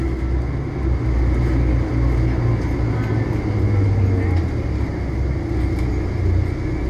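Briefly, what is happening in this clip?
Inside the cabin of a Volvo B12BLE diesel bus under way in traffic: the engine and road rumble run steadily, with a thin steady whine over them from the air-conditioning, which is noisy.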